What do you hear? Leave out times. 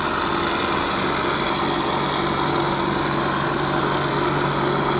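JP60 mortar plastering machine running steadily, its motor and pump holding an even drone, while mortar sprays from the hose nozzle onto a wall with a continuous hiss.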